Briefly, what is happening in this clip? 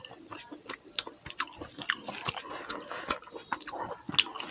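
Close-up chewing and biting of food, dense with small crunches and wet mouth clicks.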